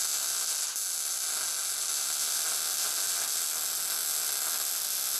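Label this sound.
welder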